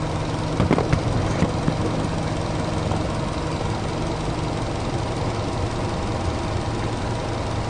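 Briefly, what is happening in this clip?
Subaru Legacy 2.0GT spec B's EJ20 turbocharged flat-four idling steadily.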